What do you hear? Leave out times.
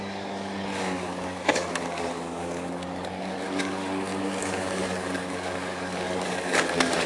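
Kobalt 40V Max brushless cordless lawn mower cutting grass, its electric motor and blade giving a steady hum that dips slightly in pitch now and then as the blade takes load. The self-propel drive is off, so only the blade motor runs.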